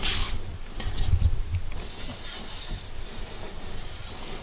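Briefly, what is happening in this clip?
A hand rubbing and brushing over the primed metal of a car's rear wheel arch panel, in uneven strokes, with a low uneven rumble underneath.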